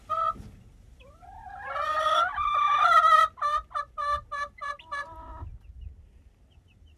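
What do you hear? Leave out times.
Adult chickens calling loudly in four bouts of repeated calls, with crowing and clucking among them.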